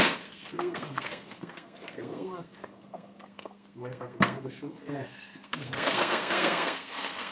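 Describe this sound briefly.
Metal parts of an Ilizarov external fixator frame being handled and taken apart: scattered clicks and knocks.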